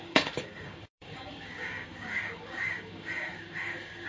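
A crow cawing repeatedly, about two short caws a second, starting about two seconds in. Near the start there are two sharp knocks.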